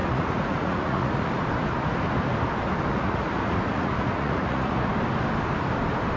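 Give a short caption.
Heavy rain falling steadily, a dense even hiss.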